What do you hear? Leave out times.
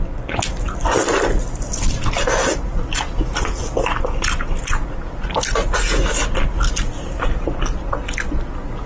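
Close-miked eating: wet biting and chewing of saucy food, with many small sharp clicks and smacks and a few louder, longer wet bursts.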